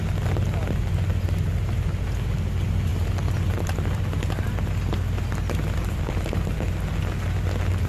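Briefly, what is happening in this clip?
Light rain falling steadily on wet paving and foliage, an even hiss with scattered sharp taps, over a low steady hum.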